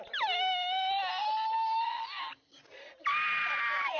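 Two long, high-pitched vocal screams: the first swoops down in pitch and is held for about two seconds, then after a short break a second one starts about three seconds in and is held steady.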